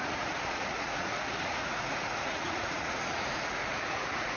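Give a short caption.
A waterfall pouring into its pool: a steady rush of falling water.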